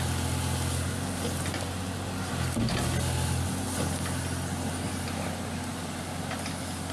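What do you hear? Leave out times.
Mini excavator engine running steadily while it works on a concrete wall.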